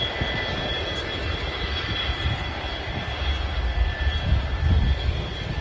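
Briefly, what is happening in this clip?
Boeing 727's three Pratt & Whitney JT8D jet engines whining steadily over a low rumble as the tri-jet moves along the runway.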